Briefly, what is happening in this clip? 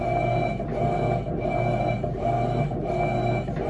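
Electrolux top-loading washing machine agitating clothes in soapy water.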